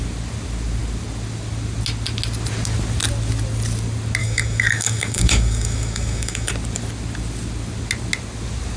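A run of sharp plastic clicks and snaps as pen caps are pulled off and the pens are handled. The clicks cluster from about one and a half to six and a half seconds in, with the loudest snap near the middle and two more a little before the end.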